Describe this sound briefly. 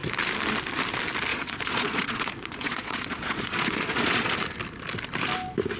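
Plastic groundbait packet crinkling and rustling as it is squeezed and emptied, with dry groundbait mix pouring into a plastic bucket.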